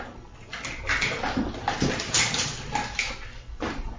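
Handling noise as combs are picked up and gathered: scattered clicks, knocks and rustles, with one sharper clack a little over halfway through.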